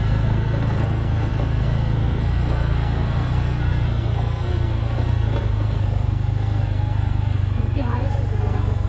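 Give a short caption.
Small motorcycle engine running steadily at low revs while riding a rough dirt track.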